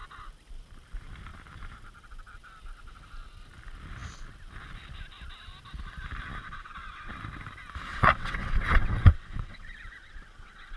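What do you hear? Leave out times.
Emperor penguin colony calling, many high, wavering calls overlapping throughout, over a low, uneven rumble.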